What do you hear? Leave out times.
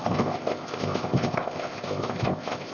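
Brandt 522 top-loading washing machine running a wash with its lid open: the drum turns and tumbles heavy towels and bathrobes through water. The sound is a steady splashing and sloshing with a dense clatter of small knocks.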